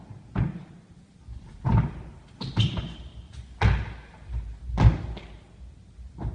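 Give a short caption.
Repeated thuds and slaps of a person doing burpees on a wooden sports floor.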